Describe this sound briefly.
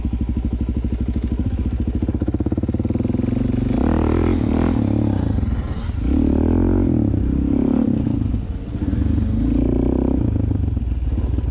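Dirt bike engine running as it is ridden, the revs rising and falling with the throttle.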